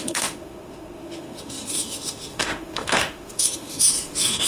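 Anodised aluminium robot-kit beams and brackets clinking and rattling against each other as they are handled and spread out, in several short bursts.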